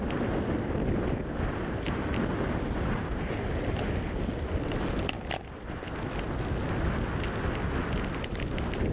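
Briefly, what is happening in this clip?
Wind buffeting a GoPro Hero 3 microphone at skiing speed, mixed with the rush and chatter of skis carving over hard-packed snow.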